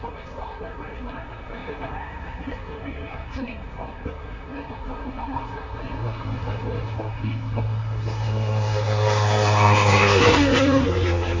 Silverstone Circuit, Towcester, UK - british motorcycle grand prix 2022 ... moto grandprix ...
british motorcycle grand prix 2022 ... moto grand prix qualifying two ... outside of copse ... dpa 4060s clipped to bag to zoom h5 ...